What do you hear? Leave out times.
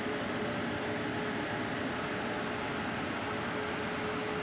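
Diesel engine of a motor grader running as it drives through floodwater, over a steady loud rushing noise.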